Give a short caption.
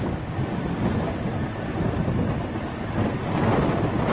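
Steady road and wind noise from a car being driven, swelling louder a few times.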